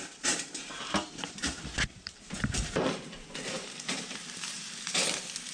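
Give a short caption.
Kitchen handling sounds: irregular knocks, clinks and clatter of metal cookware and trays being moved.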